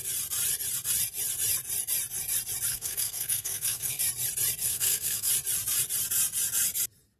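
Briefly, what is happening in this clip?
Sharpening stone on the guide rod of a Sytools Beast guided knife sharpener stroked rapidly back and forth along a steel knife blade: a steady dry scraping of abrasive on steel.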